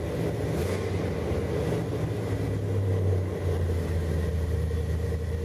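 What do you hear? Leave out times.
A 1968 Chevrolet Corvette's V8 being started: a few clicks.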